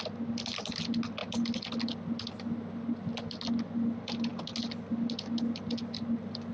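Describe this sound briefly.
Typing on a computer keyboard: quick runs of key clicks broken by short pauses, over a low steady hum.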